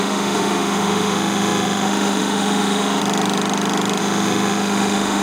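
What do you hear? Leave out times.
Film projector running with a steady mechanical hum and hiss, unchanging throughout.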